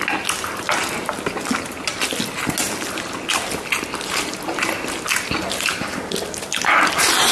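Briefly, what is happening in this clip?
Close-miked eating sounds: a man chewing and smacking mouthfuls of rice mixed with tomato-and-egg stir-fry and pork, with small clicks from chopsticks on the ceramic bowl.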